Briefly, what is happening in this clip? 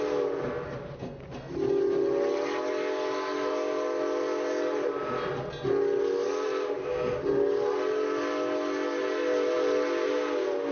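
Canadian National 7470's steam whistle blowing a chime-like chord in four blasts, long, long, short, long, the pattern of the grade-crossing signal. After the whistle the steam locomotive rolls in close by, with steam hissing and a regular clicking from the running gear.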